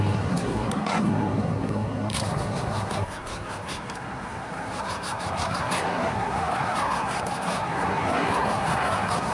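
A fillet knife scraping and slicing along a wooden cutting board as a catfish fillet is cut free, with a few short scrapes and taps. A steady low hum runs through the first three seconds, then drops away.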